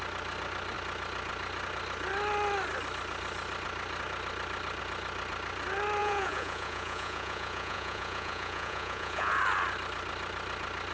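Tractor engine idling steadily with a low, even drone. Two short sounds rise and fall in pitch about 2 and 6 seconds in.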